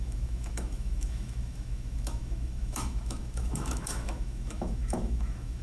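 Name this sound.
mechanical calculator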